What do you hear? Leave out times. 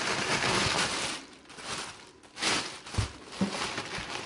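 Plastic carrier bags and crumpled newspaper packing rustling and crinkling as they are handled and pulled out of a cardboard box.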